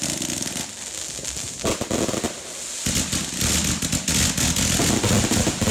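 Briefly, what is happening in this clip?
Fireworks finale.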